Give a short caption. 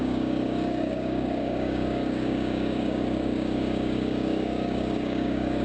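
Small gasoline engine of a 20-ton Powerhorse horizontal log splitter running steadily, driving the hydraulic pump.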